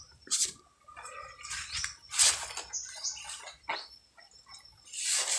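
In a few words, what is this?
rustling leaves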